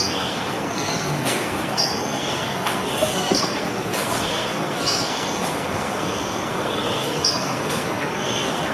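Forest ambience: a steady background hiss with a thin, steady high tone, and short high bird chirps recurring every second or two.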